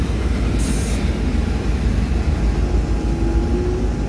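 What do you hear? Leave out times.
Busy-street traffic noise.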